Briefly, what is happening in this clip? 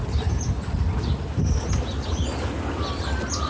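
Birds chirping outdoors, short high calls scattered throughout, over a steady low rumble of wind.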